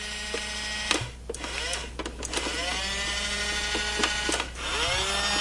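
Motorized front-loader arm of a large battery-powered toy garbage truck whirring as it lifts. It runs in two stretches, broken by a click about a second in, and the second stretch rises and then falls in pitch.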